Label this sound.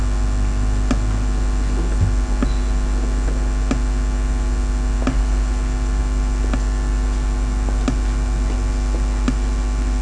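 hum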